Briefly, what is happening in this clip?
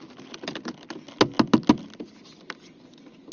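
Plastic door trim panel of a BMW E46 front door being pressed onto the door by hand.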